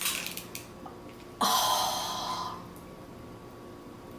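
A few sharp crunching clicks of king crab shell being cut, then about one and a half seconds in a sudden loud breathy sound from the eater, about a second long and fading away.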